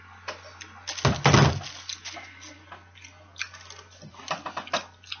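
A thump about a second in, then close-up biting and chewing of a cheeseburger: small wet clicks and crackles, over a steady low hum.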